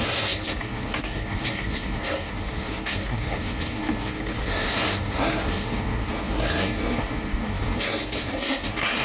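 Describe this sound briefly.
Close-up eating sounds from spicy braised carp: wet chewing and lip-smacking, with chopsticks clicking against the plate and bowl in many small, irregular clicks.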